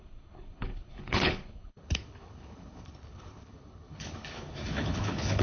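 A short, loud knock about one and a half seconds in, then from about four seconds a steady rushing of an electric hair dryer blowing, with a faint high whine.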